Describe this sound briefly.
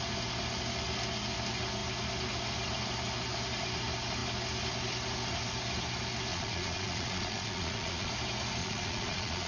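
Tormach AF50 automatic horizontal bandsaw running steadily, its blade cutting through a clamped stack of aluminum bars: an even mechanical hum with several steady tones.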